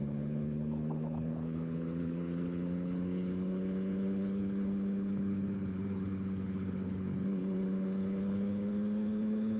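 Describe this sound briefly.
Yamaha Tracer 900GT's 847 cc inline-three engine through an Akrapovic exhaust, pulling hard. The engine note climbs and drops sharply at each of three upshifts, climbs again.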